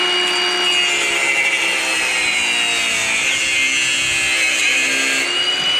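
Power-tool cutoff wheel slicing through tape-wrapped steel-braided -8 AN fuel hose: a steady high whine with a grinding hiss that starts abruptly. Its pitch sags a little under load mid-cut and picks back up near the end.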